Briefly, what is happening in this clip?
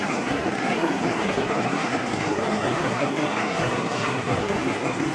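Steel slag processing machinery running.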